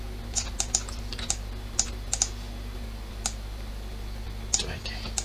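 Irregular clicks of a computer keyboard and mouse as the user works the software, about a dozen spread unevenly, over a steady low electrical hum.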